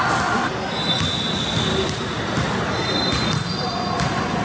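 Basketball bouncing on a hardwood gym floor, with sneakers squeaking sharply on the boards a few times.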